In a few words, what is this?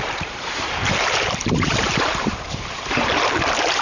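lake waves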